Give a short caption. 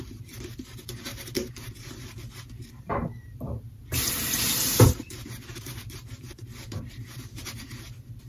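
Shaving brush face-lathering on the face and neck: faint, rapid, wet swishing and scrubbing of the bristles through the lather.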